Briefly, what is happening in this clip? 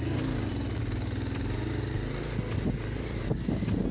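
Bajaj Pulsar 220F's single-cylinder engine pulling the bike up a rough stony dirt track, its revs rising and falling.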